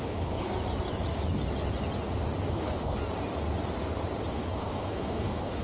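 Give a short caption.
Outdoor ambience: a steady low rumble with faint bird chirps, short high notes in small scattered clusters.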